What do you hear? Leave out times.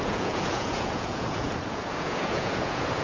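Rough sea surf washing and breaking against a rocky shore in a continuous roar of noise.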